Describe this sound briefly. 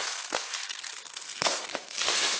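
Fireworks and firecrackers going off: a dense, continuous barrage of sharp bangs at irregular intervals over steady crackling.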